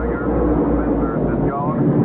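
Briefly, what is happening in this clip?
A pack of V8-powered modified race cars running at speed on a paved oval, their engines making a continuous drone whose pitch wavers up and down as the cars pass. The sound is muffled, with no high end, as on an old videotape recording.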